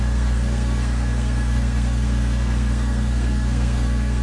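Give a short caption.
Steady low hum, unchanging throughout.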